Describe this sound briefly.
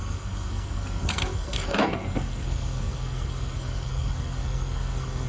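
Komatsu PC210-6 demolition excavator's diesel engine running as the hydraulics lift the long boom and crusher attachment, with a steadier hum under load in two long stretches.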